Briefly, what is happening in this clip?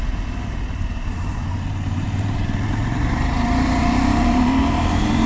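KTM 790 Adventure's 799cc LC8c parallel-twin engine running on the road.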